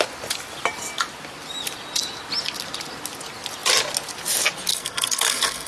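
Table noises of a seafood meal: scattered light clicks and knocks of shells, metal tongs and steel bowls, with a couple of louder clatters about four and five and a half seconds in.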